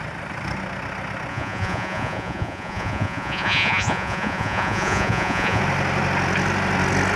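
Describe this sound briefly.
JCB backhoe loader's diesel engine running as the machine works its front loader bucket into a pile of rubble.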